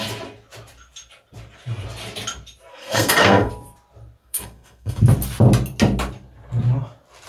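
Irregular knocks, clunks and scrapes of close-up handling. There is a louder rasping scrape about three seconds in and a cluster of clunks around six seconds.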